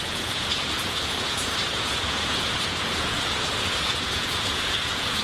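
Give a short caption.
Steady rain falling on tree leaves, grass and garden plants: an even hiss of rainfall with drops pattering nearby.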